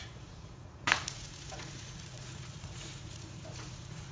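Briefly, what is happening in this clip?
A besan chilla (chickpea-flour pancake) sizzling in oil on a flat tawa over a high gas flame, as a metal spatula presses and scrapes it against the pan. A few clacks of the spatula on the pan.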